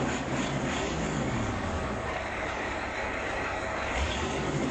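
A 1985 Ford E350's 6.9 L International IDI diesel V8 runs with a diesel clatter, its engine note rising and falling. It is a little too clattery on freshly rebuilt injectors, which, together with blue fuel smoke, the owner takes for retarded injection timing.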